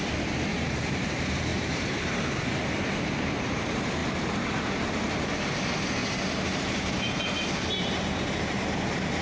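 Steady noise of city traffic on rain-soaked roads, an even wet hiss. A brief high-pitched sound comes about seven to eight seconds in.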